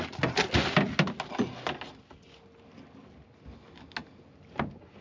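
A quick flurry of hard knocks and clatters over the first two seconds, then a couple of single knocks, as of things bumping against a boat's hull or deck.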